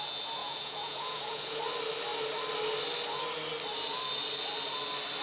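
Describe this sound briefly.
OpenPilot quadcopter's electric motors and propellers buzzing as it hovers, a steady high whine whose pitch wobbles up and down as the motor speeds keep changing to hold it in the air.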